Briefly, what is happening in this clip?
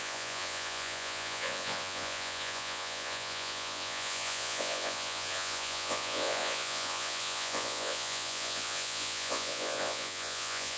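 Raw chicken pieces frying with sliced onions in hot oil in a wok, a steady sizzle.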